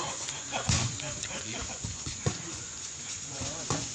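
A volleyball struck by players' hands three times in a rally: sharp smacks about a second and a half apart, the first and loudest about a second in.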